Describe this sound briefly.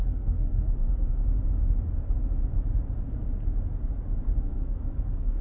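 Steady low rumble of a car driving, heard from inside the cabin.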